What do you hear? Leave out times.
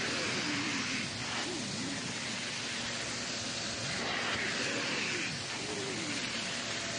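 Hot-water extraction hand tool spraying and vacuuming across fabric: a loud, steady rushing hiss of spray and suction. Over it.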